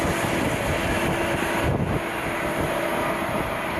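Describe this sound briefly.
A train passing on the main line.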